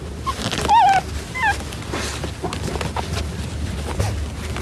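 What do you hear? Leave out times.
Newborn Maltese puppies squeaking and whimpering.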